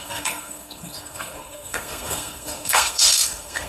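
Small clicks and scrapes of a screwdriver working on the screws of an RC car's plastic rear plate, with one louder, brief scraping noise about three seconds in.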